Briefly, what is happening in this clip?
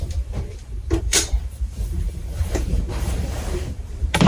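Scattered light clicks and knocks of objects being handled.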